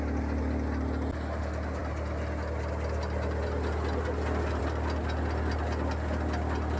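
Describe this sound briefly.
Tractor-driven Ravindra thresher running at steady speed while threshing mustard: the tractor engine's deep, even hum with the machine's drum.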